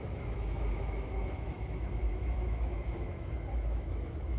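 Metro train pulling into the station behind platform screen doors: a steady low rumble with a thin, steady high whine over it.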